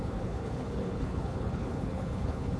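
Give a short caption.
Steady low background hiss with a faint hum and no distinct sound events: room tone.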